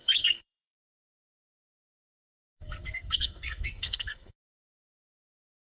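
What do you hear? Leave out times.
Stripe-throated bulbul calling in three separate bursts of sharp chirps.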